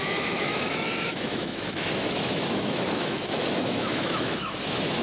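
Ocean surf breaking on a beach: a steady, loud wash of waves. A faint high tone sounds over it for about the first second.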